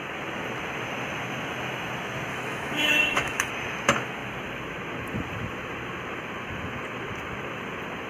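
Steady background hiss with faint light scraping of a steel spoon spreading sauce over soft bread on a wooden board. A brief pitched sound about two and a half seconds in and a sharp click about a second later stand out above it.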